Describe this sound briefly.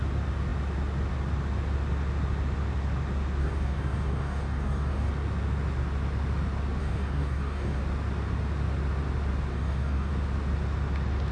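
Steady low hum with a hiss underneath.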